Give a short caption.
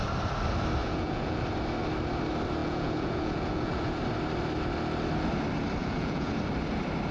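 Yamaha Ténéré motorbike riding at speed: steady wind and road noise with the engine running beneath it. The tone shifts a few times along the way.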